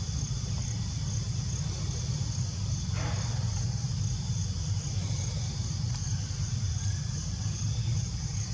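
Steady high-pitched insect drone, typical of cicadas, over a constant low rumble. A short falling squeak right at the start, from a baby macaque.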